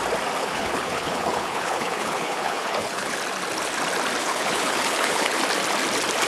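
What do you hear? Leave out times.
Shallow river water rushing and splashing over rocks and boulders.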